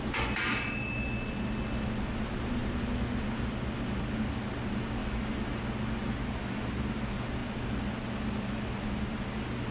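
Two sharp metal clanks about a quarter second apart, less than half a second in, the second leaving a brief ringing tone, as the steel pedal support is set in a bench vise; after that only a steady low hum.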